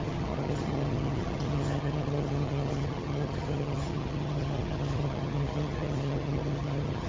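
Sawmill machinery running steadily, a continuous low drone.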